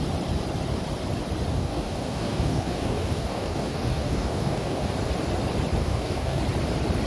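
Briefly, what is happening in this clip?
Waterfall and rapids pouring over rock ledges: a steady rush of water, strongest in the low range.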